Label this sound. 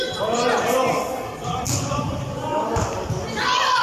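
football kick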